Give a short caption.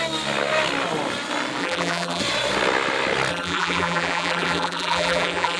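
Radio-controlled aerobatic model airplane's engine and propeller running loudly, the pitch stepping up and down as the throttle is worked.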